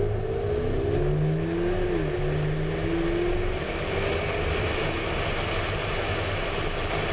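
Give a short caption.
McLaren MP4-12C Spider's twin-turbo V8 accelerating hard through a few quick upshifts.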